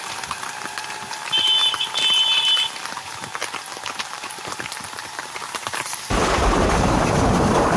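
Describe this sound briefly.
Rain pattering and street traffic.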